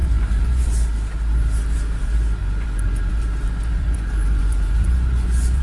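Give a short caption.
UAZ Patriot's ZMZ Pro petrol engine running with a steady low rumble, with a few faint clicks over it.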